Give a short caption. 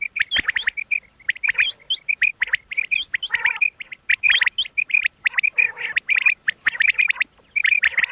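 Quail calling again and again.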